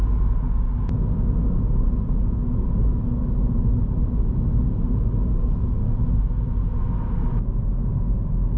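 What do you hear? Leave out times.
Steady low rumble of a Mini Cooper's engine and tyres heard inside the cabin while driving.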